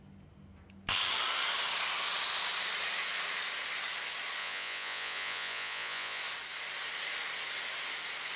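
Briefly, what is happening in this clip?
Angle grinder with a sanding wheel grinding wood to a rough shape.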